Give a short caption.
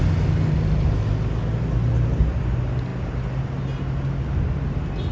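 Low steady hum of a vehicle engine running at idle, with street traffic.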